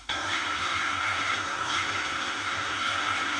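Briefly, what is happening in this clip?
Metal lathe running steadily with a constant hum and whine while a boring tool cuts the bore of a graphite-filled PTFE piston-ring blank.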